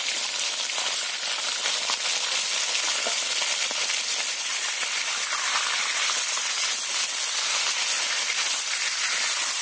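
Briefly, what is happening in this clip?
Raw chicken pieces, washed and still wet, sizzling steadily in hot refined vegetable oil in an aluminium kadai, with a spatula stirring them.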